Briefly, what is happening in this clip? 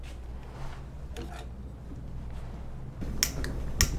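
Clicks and knocks from hands working tools and rope.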